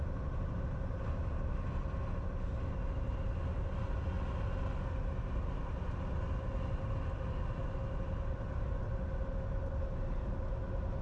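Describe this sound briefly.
Semi truck cruising at a steady speed: a constant low drone of engine and road noise with a steady hum over it, unchanging throughout.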